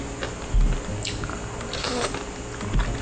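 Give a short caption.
Buttered shrimp being peeled by hand and chewed: crackling of the shells, with chewing and scattered sharp clicks and smacks throughout.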